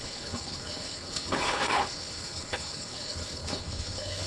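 A car failing to start on a weak battery: one short burst of noise about one and a half seconds in as the key is turned, then only a couple of faint clicks, with no engine catching.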